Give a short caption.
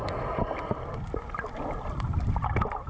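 Water noise around a camera held underwater while snorkelling, uneven, with many small clicks scattered through it.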